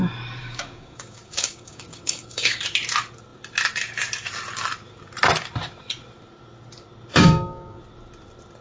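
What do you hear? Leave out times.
Raw eggs being cracked and their shells pulled apart over a frying pan: several sharp cracks of shell with crackly, tearing shell sounds between them.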